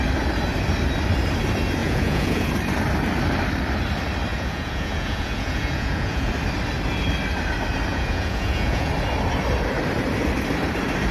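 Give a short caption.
Union Pacific freight train's covered hoppers and tank cars rolling past close by: a steady, loud rumble and clatter of steel wheels on the rails.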